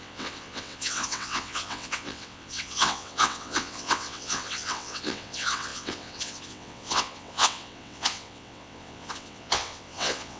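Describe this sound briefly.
Packed freezer frost being bitten and chewed close to the microphone.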